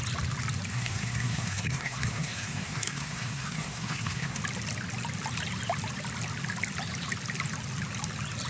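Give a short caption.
Small forest stream flowing, a steady rush of water with many fine trickles and splashes.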